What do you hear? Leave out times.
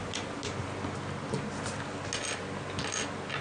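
Small plastic Lego pieces clicking and tapping against each other and a wooden tabletop as they are picked up and pressed together: faint, irregular clicks.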